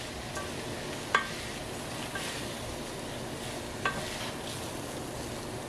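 Dry rice stirred with a wooden spoon through sautéed onions and bell peppers in a hot stainless-steel sauté pan, sizzling steadily as the grains fry in the butter and oil. The spoon knocks sharply against the pan twice.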